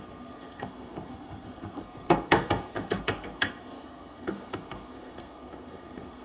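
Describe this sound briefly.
Metal engine parts and tools clinking and knocking as they are handled on a workbench during crankshaft assembly.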